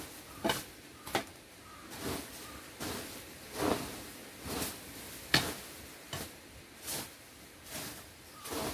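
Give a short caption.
A long-handled tool scraping and pushing through a heap of plastic bags on a concrete path.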